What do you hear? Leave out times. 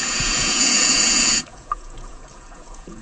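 Scuba diver breathing through a regulator underwater.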